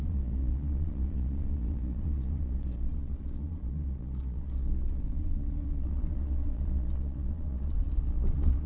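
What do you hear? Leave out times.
A car driving along a forest road.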